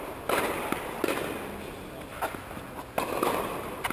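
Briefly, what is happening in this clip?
Tennis rally on an indoor court.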